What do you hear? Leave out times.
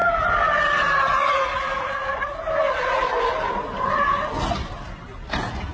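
Car tyres squealing in a long, wavering skid.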